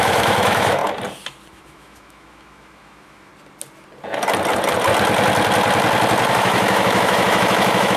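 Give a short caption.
Juki TL-2010Q semi-industrial straight-stitch sewing machine stitching at speed through four layers of vinyl with piping cord between them. It sews in two runs.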